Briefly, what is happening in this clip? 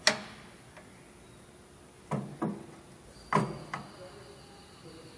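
Metal clicks and knocks as the ribbed circular-blade roller of a stainless-steel vegetable dicing machine is handled and seated on its shaft.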